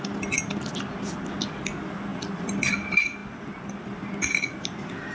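Metal fork clinking and scraping against a ceramic plate while eating noodles: a handful of short, sharp clinks with a brief ring, the loudest a little past three seconds in. A faint steady low hum runs underneath.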